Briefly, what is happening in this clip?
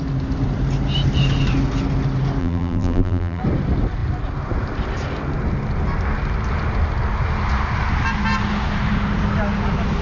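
Road traffic: a steady low rumble.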